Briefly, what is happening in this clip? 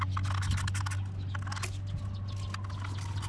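A 1/4-inch ratchet clicking in quick, uneven runs as oil pan bolts are snugged down by hand one after another.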